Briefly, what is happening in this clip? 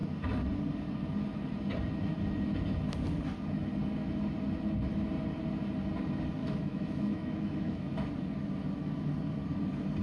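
Garbage truck engine running steadily with a low hum. Several sharp clanks and knocks come over it as the truck's cart tipper works a recycling cart.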